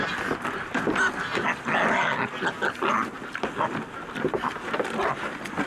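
Several pigs eating from a trough: noisy chewing and snuffling, with many short crunches and breathy sniffs, loudest about one and a half to two and a half seconds in.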